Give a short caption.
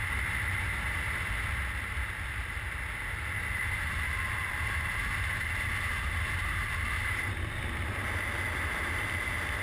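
Steady wind rushing over a helmet camera's microphone during a parachute descent under an open canopy, with a low rumble and a higher hiss and no other distinct events.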